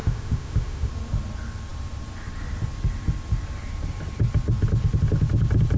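Soft, low thumps and clicks of a computer keyboard and mouse being worked, picked up by a nearby microphone. They become a rapid run of clicks about four seconds in, over a faint steady electrical whine.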